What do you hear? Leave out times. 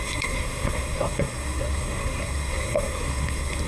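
Footsteps through dry grass and leaf litter.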